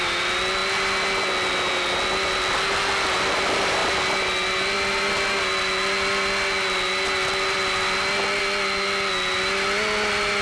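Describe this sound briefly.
SK450 quadcopter's electric motors and propellers in flight: a steady whine at several pitches that drift up and down slightly together as the throttle changes. It is heard through the FPV video downlink's audio, with a steady low buzz underneath.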